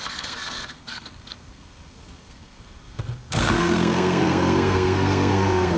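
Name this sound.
electric starter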